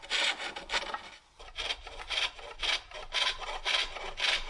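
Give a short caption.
Wooden bowl being turned on a foot-powered pole lathe: a turning tool cutting the spinning wood with a rasping sound in a quick, even rhythm, stroke after stroke as the treadle drives the work back and forth.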